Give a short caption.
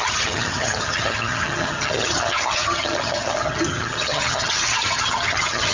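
Water running steadily from a bathroom tap into the sink, with irregular splashing as a freshly shaved face is rinsed.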